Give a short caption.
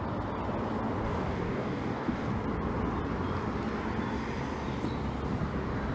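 Steady road traffic noise: an even hiss of passing cars' tyres and engines, with no single vehicle standing out.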